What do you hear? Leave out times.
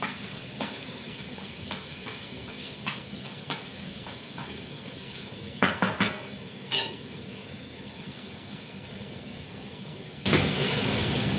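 Chicken pieces sizzling steadily in a frying pan.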